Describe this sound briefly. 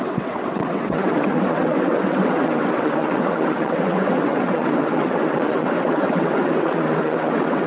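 Steady rush of stream water flowing around and over a hydraulic ram pump, with a few faint knocks.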